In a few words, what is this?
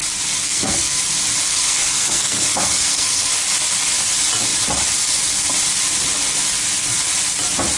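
frying pan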